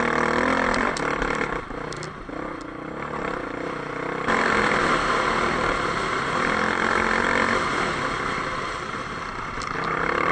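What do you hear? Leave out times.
Honda dirt bike engine running hard and revving up and down over rough, rocky trail, with wind rushing over the microphone and scattered sharp clicks.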